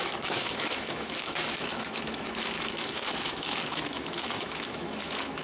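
Small plastic bag crinkling as it is handled and opened, with a few light clicks.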